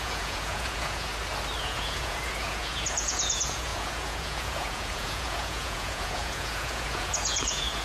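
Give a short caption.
Steady rushing of flowing river water.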